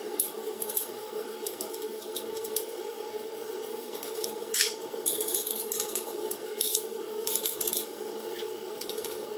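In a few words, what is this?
bar clamp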